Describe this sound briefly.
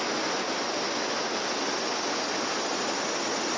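Steady, unbroken rush of falling water from a waterfall.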